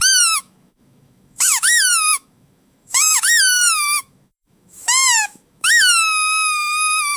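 Five high-pitched squeaks in a row, each rising sharply and then falling in pitch; the last one is drawn out and held for over a second.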